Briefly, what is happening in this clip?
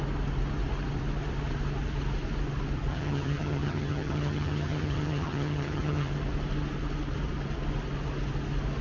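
A small boat's motor running steadily at cruising speed, a constant low hum with the rush of water and wind.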